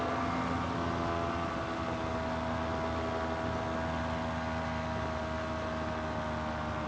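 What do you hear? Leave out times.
Paramotor engine and propeller running steadily in flight.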